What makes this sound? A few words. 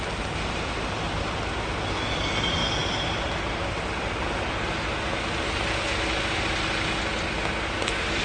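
bus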